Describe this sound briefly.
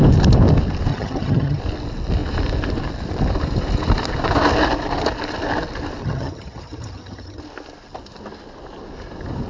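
Mountain bike descending fast over dirt and grass: tyres rolling, the bike rattling and knocking over bumps, and wind rushing over the microphone.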